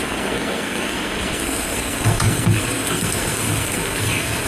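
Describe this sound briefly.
Light clicks and knocks of plastic jars and containers being set into a refrigerator's clear plastic door bins and onto its shelves. A few scattered taps come first.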